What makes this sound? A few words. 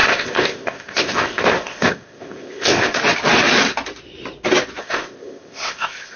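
plastic bag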